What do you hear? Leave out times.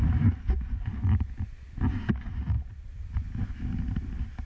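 Wind buffeting the microphone, with rumbling and sharp knocks as from riding over a rough, rocky road.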